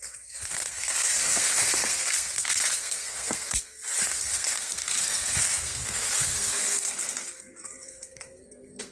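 Rustling and crunching of tall grass and leafy undergrowth being pushed through and trodden on, with many sharp snaps of stems and leaves, dying down near the end.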